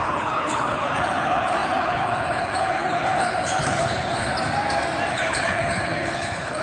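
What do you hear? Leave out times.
Indoor volleyball in a large sports hall: many players and spectators calling out and chattering, with balls being struck and bouncing on the court.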